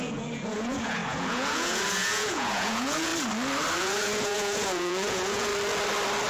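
Shortcar's motorcycle engine revving up and down repeatedly as the car is thrown around the course, with tyres squealing on the tarmac. Toward the end the revs are held steady and high.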